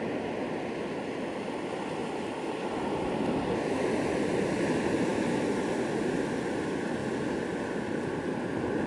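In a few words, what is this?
ocean waves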